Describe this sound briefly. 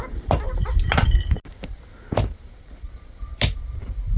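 Back of a small hatchet striking small green berries on a flat stone to crush them.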